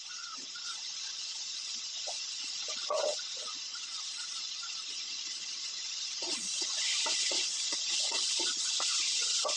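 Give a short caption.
Chopped vegetables sizzling as they fry in oil in a steel wok, stirred with a metal spatula.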